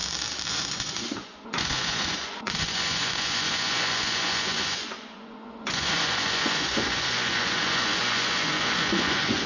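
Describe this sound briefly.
MIG welder arcing as a nut is welded onto a broken exhaust bolt in an aluminum cylinder head.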